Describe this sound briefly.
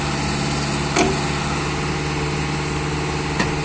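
Backhoe loader's engine running steadily.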